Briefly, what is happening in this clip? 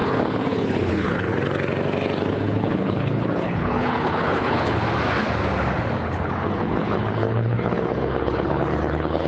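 Scania trucks with loud exhausts driving past one after another, their diesel engines running under load and revving. The pitch rises and falls as each truck goes by.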